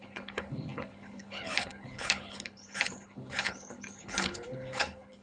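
Kitchen knife slicing a raw carrot into rounds on a wooden cutting board: about ten crisp cuts at uneven intervals, each ending in a knock of the blade on the board.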